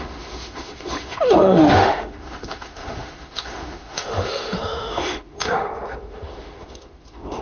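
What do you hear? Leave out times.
Two people eating spicy instant noodles: slurping and chewing, with small clicks of forks and spoons on plates.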